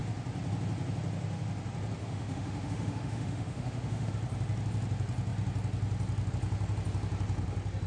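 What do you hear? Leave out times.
Touring motorcycle engine running steadily at low speed as the bike rolls at walking pace in an enclosed corridor, with its landing-gear wheels lowered.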